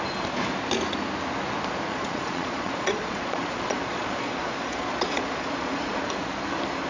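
Metal knitting needles clicking against each other as stitches are worked: a handful of sharp, irregular ticks over a faint steady hiss, the loudest a little past two and a half seconds in.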